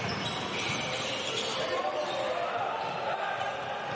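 Basketball being dribbled on a hardwood court, with players and spectators calling out over the court.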